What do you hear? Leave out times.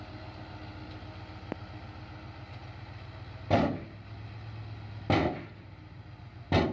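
Nissan Diesel V8 dump truck engine running steadily while the raised body unloads soil.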